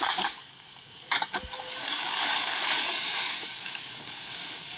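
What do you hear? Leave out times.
Long-pole harvesting sickle working among dry oil palm fronds.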